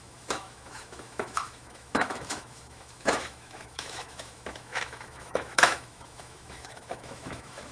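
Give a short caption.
Cardboard packaging being handled: irregular clicks, taps and scrapes as a small box's flaps are opened and its contents pulled out, over a steady low hum.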